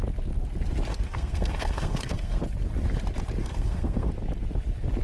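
Wind buffeting the microphone while a Trek X-Caliber 9 29er hardtail mountain bike rolls downhill on a loose gravel dirt track, its tyres crunching over stones and the bike rattling and clicking over the bumps.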